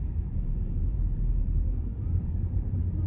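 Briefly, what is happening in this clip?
Steady low rumble of engine and road noise inside a moving car's cabin, heard from the back seat.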